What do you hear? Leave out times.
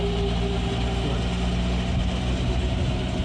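Ilyushin Il-76 transport's four turbofan jet engines running at low power: a steady low rumble under a whine that slowly drops in pitch.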